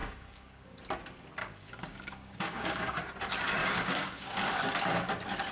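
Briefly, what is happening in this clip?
Hands swishing small brass clock parts around in a tub of warm rinse water in a stainless steel sink: a few single knocks.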